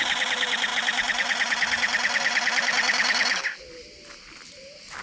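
WaterBoy M416 toy water gun firing its jet in automatic: a motor buzz with fast, regular pulsing, about ten a second, for roughly three and a half seconds, then stopping.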